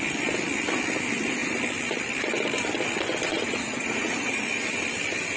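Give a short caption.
Riding noise on a moving bicycle: steady wind and road rumble on the microphone.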